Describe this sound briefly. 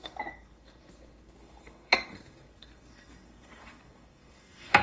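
Ceramic bowls clinking against a glass food-chopper bowl as almond flour and powdered sugar are tipped in: a handful of separate sharp clinks.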